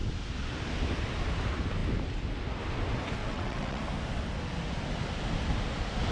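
Steady rush of a waterfall, mixed with wind buffeting the microphone.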